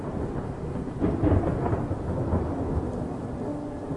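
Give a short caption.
Thunder rumbling through a rainstorm.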